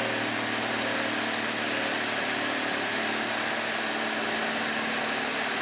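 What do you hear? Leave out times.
International Harvester four-wheel-drive farm tractor's diesel engine working hard pulling a weight-transfer sled, its note sagging slowly as the load builds.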